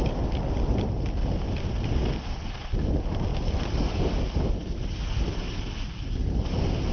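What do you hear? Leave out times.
Wind buffeting a skier's action-camera microphone on a downhill run, with the hiss of skis sliding over groomed snow.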